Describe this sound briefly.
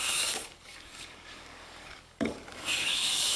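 Metal hand plane taking five full-length passes along a thin bandsawn wood veneer, bringing it to an even thickness.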